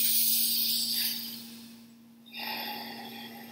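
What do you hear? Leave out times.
Ocean tide breathing.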